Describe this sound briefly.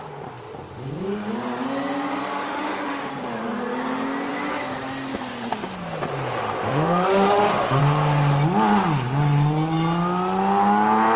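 Historic rally car engines, a BMW E30 among them, revving hard and dropping back again and again as the cars accelerate, brake and turn through tight corners, with tyres squealing at times.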